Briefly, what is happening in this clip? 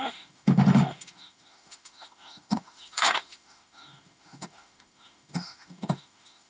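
Small hand knife cutting and scraping at a cherry-wood dagger handle held in a bench vise: irregular short scrapes, clicks and knocks.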